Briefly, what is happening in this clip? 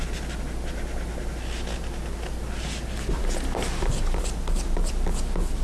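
Stylus tip tapping and rubbing on an iPad's glass screen while erasing.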